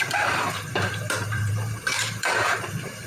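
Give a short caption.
A spatula scraping and knocking against the sides of an aluminium pressure cooker as thick masala is stirred, with a number of sharp knocks spread through.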